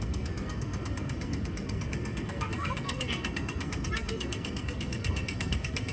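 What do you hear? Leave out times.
Street ambience at a signalled pedestrian crossing: the crossing's audio signal ticks rapidly for the walk phase, over passers-by talking and traffic.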